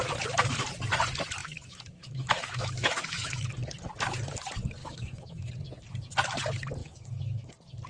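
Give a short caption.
Plucked duck carcass being dunked and swished in shallow pond water, sloshing and dripping in repeated bursts with short pauses between.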